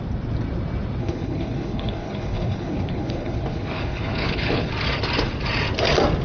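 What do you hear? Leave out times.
Steady wind and water noise aboard a small junk-rigged sailboat under way.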